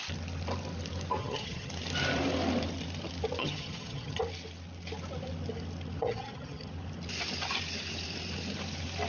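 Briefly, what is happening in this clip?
Diced chicken sizzling as it fries in a nonstick pan, with a spatula stirring and clicking against the pan.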